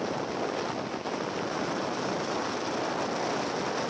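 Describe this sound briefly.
Steady rush of wind and road noise from a Yamaha XT1200Z Super Ténéré motorcycle riding at speed, heard from behind its windscreen.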